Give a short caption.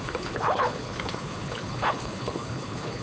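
Newborn dachshund puppy crying with thin, high, wavering squeals while its mother licks it clean.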